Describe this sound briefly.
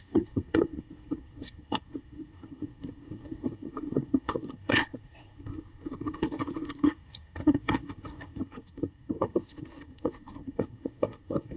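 Metal knife and flat tool prying and scraping at the back panel of a wooden speaker cabinet whose screws are stripped: irregular clicks, knocks and scrapes as the panel is worked loose.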